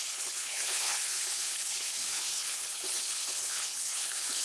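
Lamb brain pieces sizzling in hot oil with fried onions and spice masala in a frying pan, with a steady hiss, while a spatula gently stirs them, scraping the pan a few times.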